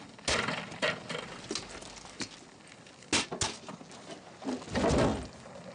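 A few sharp knocks and clacks spaced out in quiet, the loudest about half a second in and another just after three seconds, with a short rushing sound around five seconds.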